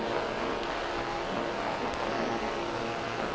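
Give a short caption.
Mountain river rushing: a steady, even noise of flowing water.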